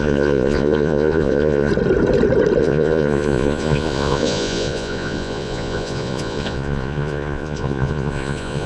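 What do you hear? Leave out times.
Scuba diving heard underwater through the camera housing: exhaled bubbles gurgling and rushing past in swelling bursts.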